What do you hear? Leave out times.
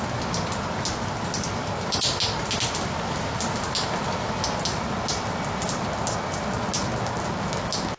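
Light rain falling on wet concrete pavement and a shallow puddle.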